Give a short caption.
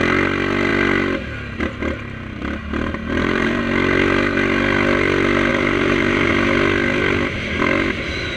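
Yamaha Grizzly 700 ATV's single-cylinder engine running through an HMF aftermarket exhaust while riding.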